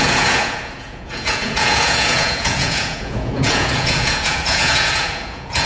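A hand-held power tool run in about four bursts of one to two seconds, each starting sharply and fading away.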